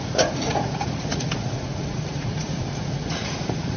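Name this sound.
knocking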